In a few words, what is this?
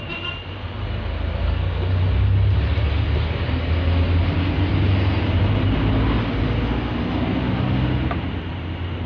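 vehicle engine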